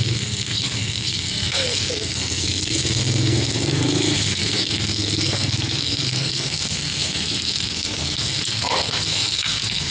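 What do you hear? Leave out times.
Blood cockles in their half shells, topped with scallion oil, sizzling steadily on a wire grill over a charcoal fire, with scattered sharp pops and crackles.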